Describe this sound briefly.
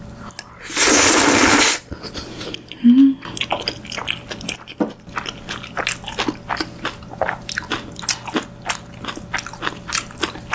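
Close-miked eating of crunchy green onion kimchi and saucy Chapagetti noodles: many sharp crunches and wet mouth clicks of chewing.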